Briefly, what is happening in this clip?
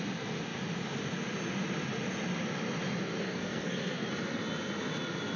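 Light modified pulling tractor's engine at full throttle through a pull, a loud run with a very high whine held at its top pitch.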